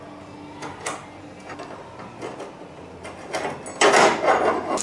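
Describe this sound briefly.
Small clicks, knocks and rattles of an Allen key working the bolts and the metal screen bracket on a 3D printer's frame.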